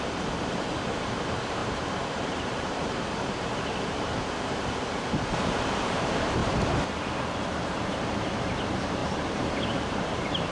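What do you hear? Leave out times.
Steady rushing noise of wind and road noise from a slowly moving car.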